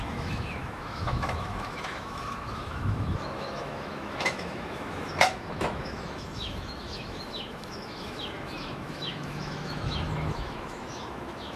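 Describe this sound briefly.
Small birds chirping in short calls while thin pastry dough is rolled and pressed by hand on a wooden table, with a few sharp taps.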